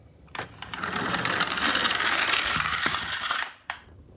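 Geared drive motors of two small toy garbage trucks whirring steadily as the trucks run for a few seconds. The whirring ends with a sharp knock near the end as the trucks hit the baseboard.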